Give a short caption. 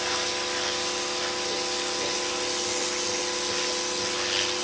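Pressure washer running steadily: an even motor hum under the hiss of the water jet spraying onto cloth pants laid on concrete.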